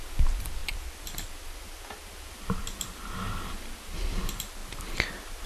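A few faint, irregularly spaced computer mouse clicks over a low, steady background noise.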